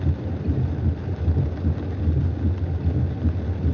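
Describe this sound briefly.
Steady low rumble of a car's engine and tyres on a wet highway, heard inside the cabin, with rain hiss over it.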